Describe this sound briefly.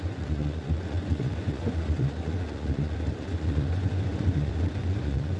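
Steady low rumble of a car's engine and tyres on a wet highway, heard from inside the cabin.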